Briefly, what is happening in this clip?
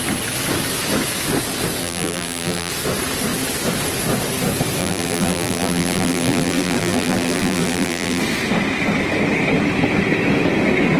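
LMS Black Five steam locomotive 44871 passing.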